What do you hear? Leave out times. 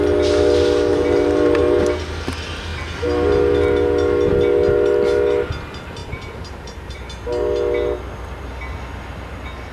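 ACE commuter train: low rumble of the rail cars rolling past close by.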